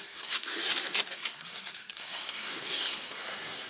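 Dry fallen leaves crackling and rustling as a dead coyote's body is shifted and handled on them: an irregular run of small crackles and rustles.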